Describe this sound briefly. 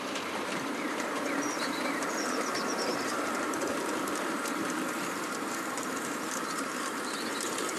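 OO gauge model train running on the layout track.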